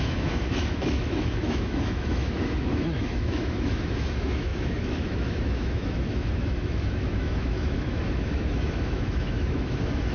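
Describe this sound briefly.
Freight train cars rolling past at close range: a steady, loud run of wheel noise on the rails, with regular wheel clicks over the joints.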